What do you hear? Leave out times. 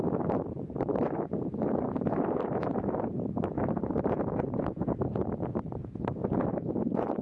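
Wind buffeting the camera's microphone.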